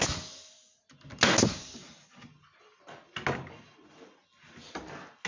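Pneumatic pin nailer firing pins into cedrinho ceiling boards: five sharp shots, the first two the loudest.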